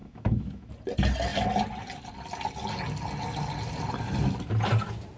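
Pink RV antifreeze pouring from a plastic jug into a drain, filling the drain trap to winterize it; the pour starts about a second in and stops shortly before the end. A couple of light knocks come before it.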